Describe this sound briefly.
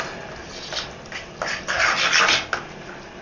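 Noodles frying in a pan as they are stirred.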